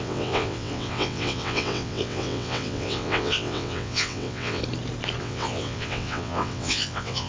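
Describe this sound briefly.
Close-miked chewing of soft, cheese-covered chili fries: a steady run of irregular wet mouth clicks and smacks.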